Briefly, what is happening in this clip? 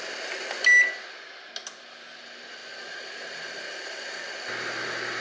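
Combination microwave oven set to bake at 160 °C.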